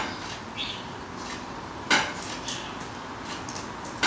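Light taps and clicks on a hard tile floor as a kitten pounces on a dangling toy: three sharper taps about two seconds apart, with fainter ticks between them.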